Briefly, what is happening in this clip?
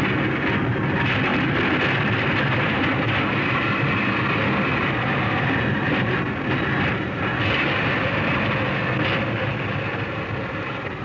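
Pacific Electric Red Car, an electric interurban rail car, running along the track. It makes a steady rumble with a few sharp clacks.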